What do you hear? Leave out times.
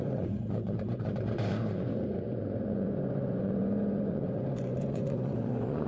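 A GM 5.3-litre LS V8 (from a 2003 GMC Yukon XL) firing up for the first time in its new car and running steadily, its speed wavering slightly.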